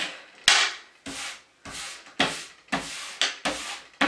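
Hands rubbing and pressing ornament-kit dough against a tabletop, a series of about seven short scraping strokes.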